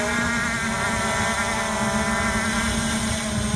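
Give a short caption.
Hubsan H501SS quadcopter's propellers buzzing steadily as it flies overhead.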